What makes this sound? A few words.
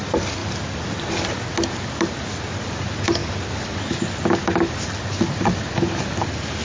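clicks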